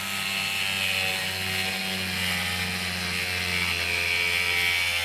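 Angle grinder with a cut-off wheel running steadily as it cuts through a radiator's metal header to remove the end tank.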